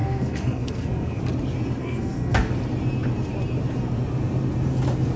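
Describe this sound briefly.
Supermarket background: a steady low hum with faint voices in the distance.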